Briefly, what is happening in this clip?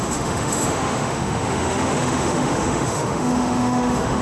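Steady traffic noise from passing road vehicles.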